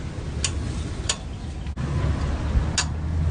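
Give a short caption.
Steel hand tools clinking against each other as a breaker bar and camshaft sprocket holding tool are handled and fitted.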